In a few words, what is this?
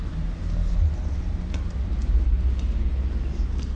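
vehicle engine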